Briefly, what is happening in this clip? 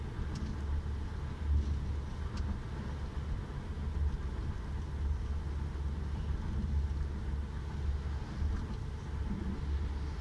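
Road noise heard inside a moving car's cabin: a steady low rumble of tyres and engine at highway speed.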